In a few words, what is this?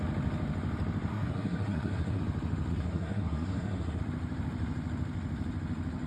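locomotive engine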